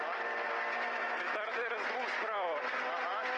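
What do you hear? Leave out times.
VAZ 2108 rally car's four-cylinder engine at full stage pace, heard from inside the cabin. It revs hard up through the gears, its pitch climbing and dropping back at each shift and on lifts for corners, with gravel and tyre noise underneath.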